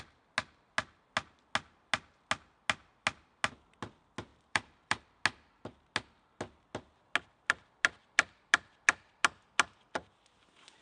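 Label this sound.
wood strikes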